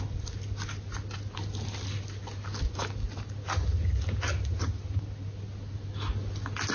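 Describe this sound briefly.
Glossy slime popping and crackling as hands press and peel it out of a silicone honeycomb mold.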